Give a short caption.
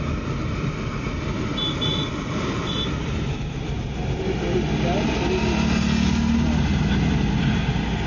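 Steady engine and tyre rumble heard from inside a car's cabin while driving on a rain-wet road.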